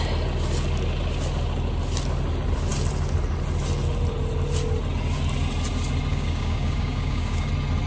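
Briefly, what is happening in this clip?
Diesel tractor engine idling steadily.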